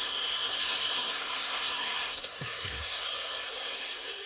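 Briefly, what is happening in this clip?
Angle grinder's cut-off wheel cutting through a tab on a chrome motorcycle fender.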